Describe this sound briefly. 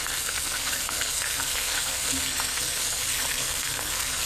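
Flour-dusted brown sole (magarei) deep-frying in hot oil for karaage.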